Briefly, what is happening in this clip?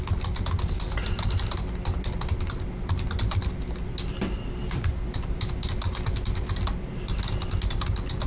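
Typing on a computer keyboard.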